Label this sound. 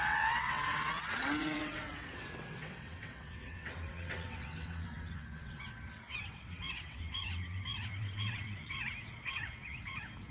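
model airplane motor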